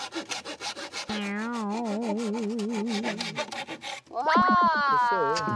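Hand saw cutting through a green bamboo pole in quick back-and-forth strokes, stopping about three and a half seconds in as the cut finishes. A wavering pitched tone sounds under the sawing midway. Near the end comes a loud pitched tone that falls in pitch and is the loudest sound.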